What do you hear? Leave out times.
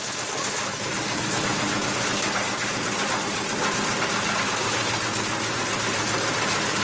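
Paras chaff cutter, a flywheel machine driven by a 3 HP single-phase electric motor, running and chopping hand-fed dry fodder stalks: a steady hum under a continuous crunching clatter of the blades cutting.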